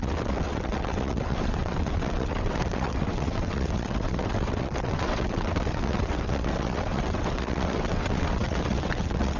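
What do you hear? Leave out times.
Royal Enfield Bullet motorcycle riding steadily at road speed: its single-cylinder engine running under wind rushing over the microphone, a loud, even noise heaviest in the low end.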